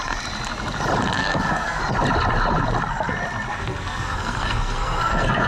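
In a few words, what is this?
diver breathing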